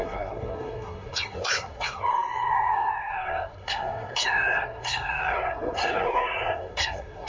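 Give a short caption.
Pinscher puppy crying loudly in separation distress: repeated high-pitched whines and yelps that slide down in pitch.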